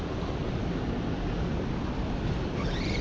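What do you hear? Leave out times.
Wind buffeting the microphone and water lapping around a small boat, as a steady rushing noise.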